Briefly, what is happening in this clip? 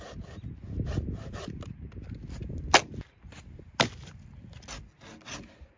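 Dry firewood being broken and cut by hand: irregular sharp cracks and knocks of wood.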